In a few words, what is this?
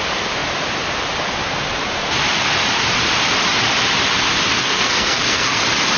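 waterfall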